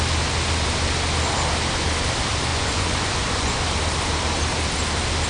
serwest: serwester see - the city, the country & me: lakeside
gentle wind through trees
the city, the country & me: september 5, 2010